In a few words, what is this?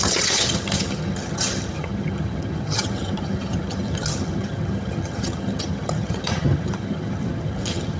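card pack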